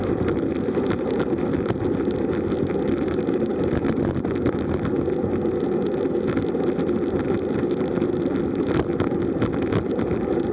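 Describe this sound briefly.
Steady rushing drone of wind and tyre noise picked up by a camera on a road bike riding at about 35 km/h in a group, with a few short clicks here and there.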